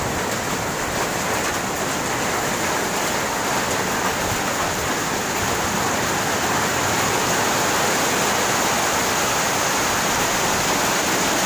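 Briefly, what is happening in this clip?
Heavy rain pouring steadily in a storm, falling on corrugated iron roofs and fences.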